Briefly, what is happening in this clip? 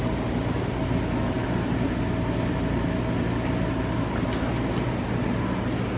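Steady low hum and hiss of room background noise, such as an air conditioner or fan gives.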